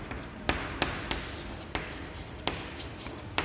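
Chalk writing on a blackboard: faint scratching with about eight sharp taps as an arrow and a word are chalked.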